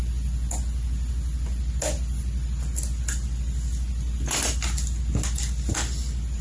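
Small hand tools, a screwdriver and needle-nose pliers, clicking and tapping against the parts of a Homelite 27AV chainsaw: about half a dozen short, sharp clicks, the loudest a little under four and a half seconds in, over a steady low hum.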